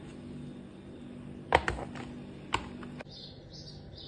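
Two sharp clicks about a second apart over a low steady hum, which stops about three seconds in; faint high chirps follow near the end.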